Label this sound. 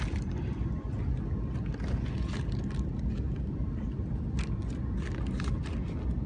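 snack bag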